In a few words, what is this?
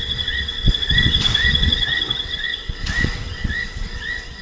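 night chorus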